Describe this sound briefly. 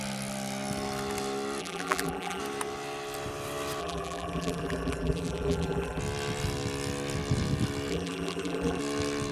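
Saito 100 four-stroke glow engine of a large radio-controlled J3 Cub at high throttle during takeoff.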